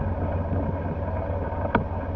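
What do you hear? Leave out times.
Golf cart driving over grass: a steady motor whine over a low rumble, with a few sharp knocks from the cart jolting.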